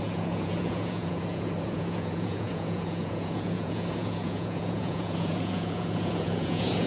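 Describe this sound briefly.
Motorboat engine running at a steady speed, a constant low hum, with wind and water rush over it as the boat moves across calm water.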